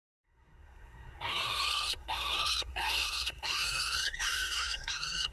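A bird of prey calling in a loud, rapid run of wavering calls, each about half a second long. The calls begin about one and a half seconds in, over a low steady rumble.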